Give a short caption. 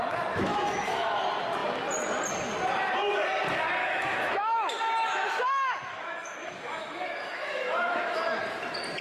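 Basketball game on a hardwood gym floor: the ball bouncing, sneakers squeaking in short rising and falling chirps, and players' and spectators' voices, all echoing in the large hall.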